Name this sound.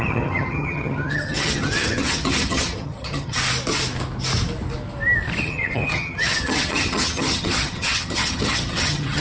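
spray bottle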